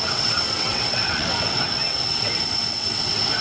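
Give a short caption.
Jet dragster's turbine engine running with a steady high whine.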